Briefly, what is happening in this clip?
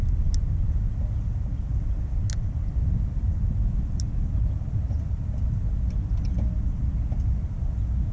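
Steady low rumble of wind buffeting the microphone, wavering in level, with a few sharp isolated ticks.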